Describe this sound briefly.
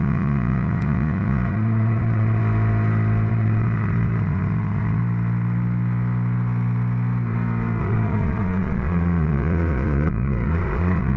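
Suzuki SV650's 645 cc V-twin engine under way at track pace, heard from on board.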